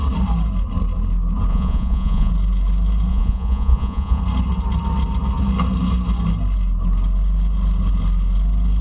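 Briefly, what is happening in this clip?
Go-kart engine running continuously at speed over a heavy low rumble, its pitch repeatedly rising and falling as the kart speeds up and slows around the track.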